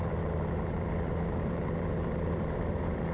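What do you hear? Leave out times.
MAN LE280B truck's diesel engine running steadily while the truck drives.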